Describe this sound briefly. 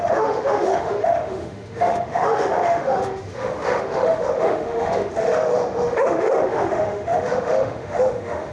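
Kenneled shelter dogs barking and yipping, the barks overlapping with no break.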